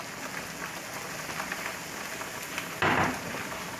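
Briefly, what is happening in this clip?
Pot of water at a rolling boil, a steady bubbling hiss.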